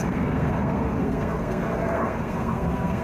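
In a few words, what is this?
heel clicks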